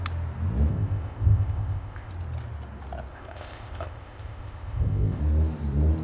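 A black puppy growling in play, in low rumbling bouts about half a second in and again near the end, with two sharp clicks just after the start.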